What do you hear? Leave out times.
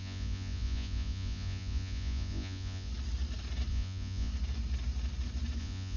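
Kitchen faucet running, a thin stream of water splashing over a lobster tail and into a stainless steel sink: a steady hiss with a low hum underneath.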